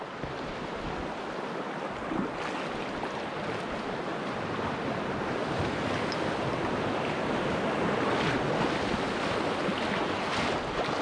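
Rushing whitewater of a shallow, rocky river rapid heard from a canoe running through it: a steady, dense wash of water noise that builds up over the first half.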